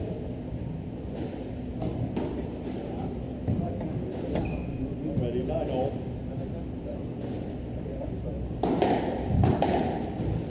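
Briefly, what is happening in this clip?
A squash rally.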